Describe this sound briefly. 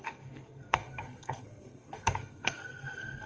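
Scattered light clicks and taps of fingers and fish pieces against an aluminium pan as raw hilsa fish is mixed by hand in a wet mustard-spice paste.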